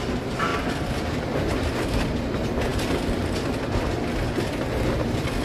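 Shopping cart rolling along a supermarket aisle, its wheels rattling steadily on the floor.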